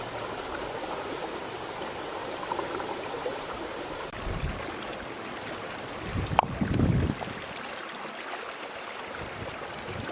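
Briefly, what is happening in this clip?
Steady rushing of a flowing stream.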